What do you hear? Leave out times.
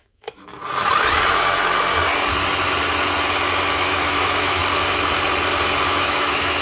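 Light clicks and handling knocks with two short whirring bursts.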